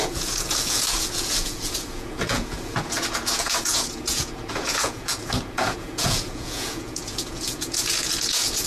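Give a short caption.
Foil trading-card pack wrappers crinkling and rustling as packs are handled, with scattered clicks and a few sharp knocks of cards and card boxes on the table.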